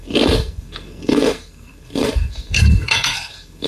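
Table knife sawing through crisp toasted bread under a fried egg on a china plate, making a crunch with each stroke, about six crunches in all.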